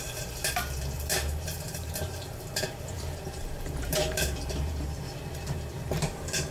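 Popcorn kernels popping sporadically in the stainless kettle of an Olde Midway tabletop popcorn machine, about ten sharp pops at irregular intervals, roughly one a second, over a low steady hum from the machine. This is the early stage of a batch, just after the kettle reaches popping heat, before the pops run together.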